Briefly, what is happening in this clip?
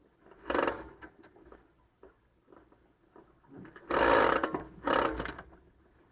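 Water splashing and slapping against the bow of a Merit 25 sailboat under way, in four short bursts.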